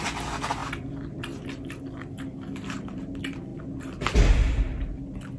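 A person chewing food, a run of small quick clicks, with a louder thump and rustle about four seconds in.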